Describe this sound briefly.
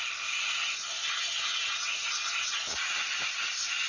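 Compressed-air blow gun hissing steadily and loudly, blasting dirt and debris out of the spark plug wells of the engine's cylinder head.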